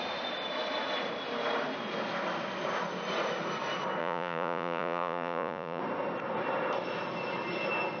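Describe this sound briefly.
Twin rear-engined regional jet climbing out after takeoff: a loud, steady jet engine noise with a high whine that slowly falls in pitch as it passes.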